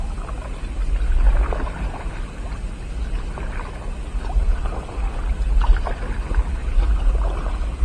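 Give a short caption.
Kayak paddle strokes.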